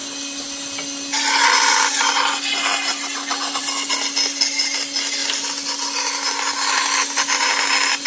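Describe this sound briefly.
An electric power tool working wood.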